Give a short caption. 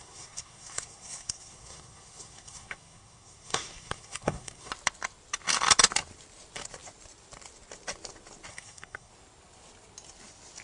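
Scattered metal clicks and knocks of a crankshaft balancer being handled and slid onto the crank nose, over a steady hiss.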